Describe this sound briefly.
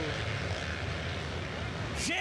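An announcer's long held shout.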